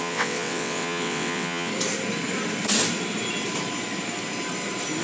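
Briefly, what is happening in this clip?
Automatic car wash heard from inside the car: a steady rush of spraying water and machinery.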